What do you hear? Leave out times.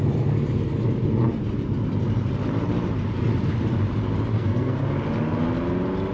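A motor vehicle engine running.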